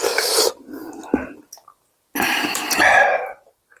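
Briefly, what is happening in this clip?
A person eating hand-torn dough soup with perilla-seed broth close to the microphone.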